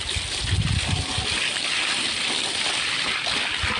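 Water from a garden hose spraying and splashing onto a motorcycle's front wheel and the wet ground, a steady hiss, with irregular low rumbles loudest about a second in.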